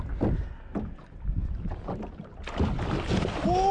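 A large northern pike thrashing and splashing at the side of an aluminum boat as it makes another run, with scattered knocks and wind on the microphone. There is a big splash about three seconds in, then a man's long, drawn-out shout of surprise near the end.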